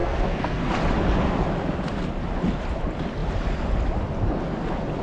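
Wind rumbling on the microphone with small ocean waves washing around the kayak: a steady rush with a low rumble underneath, no single sound standing out.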